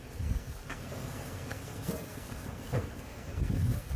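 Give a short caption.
Wind buffeting the microphone in uneven low gusts.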